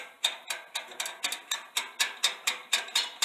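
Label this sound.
ratchet wrench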